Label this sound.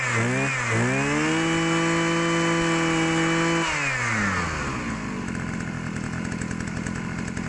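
brush cutter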